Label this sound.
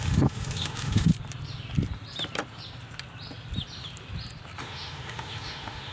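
food handling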